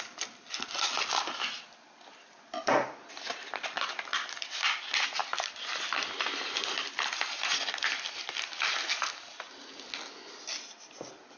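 The dry, charred skin of a baked sweet potato crackling and crinkling as it is scraped with a knife and peeled and pulled apart by hand, in dense clusters of small crackles. A single sharp knock about two and a half seconds in is the loudest sound; the crackling thins out near the end.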